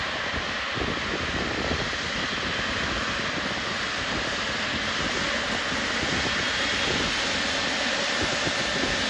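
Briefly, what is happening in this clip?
GE90 turbofan engines of a Boeing 777-300ER running at taxi power as the airliner taxis past: a steady jet whine and rumble.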